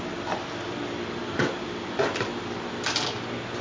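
Gas stove burner running with a steady hiss, with a few faint knocks and clicks scattered through it.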